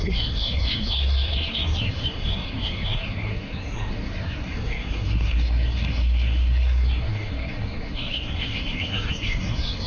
Early in the morning birds are singing in the village of Ribaritsa. Recorded with a Zoom H6 with the X/Z microphone.
Ловеч, Бългaрия, 24 May 2021